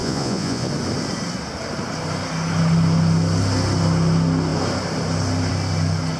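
Jet boat rushing through spray, with its engine coming in as a steady drone about one and a half seconds in and dropping away near the end.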